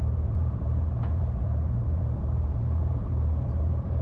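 Boat engine running steadily under way, a loud low drone with a regular throb, over a hiss of wind and water.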